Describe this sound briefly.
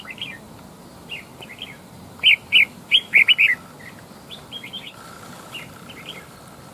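Red-whiskered bulbuls calling: short, sharp chirps and quick call phrases at irregular intervals, some in runs of two or three. This is a wild bulbul and a caged decoy sparring, the wild bird already worked up to fight.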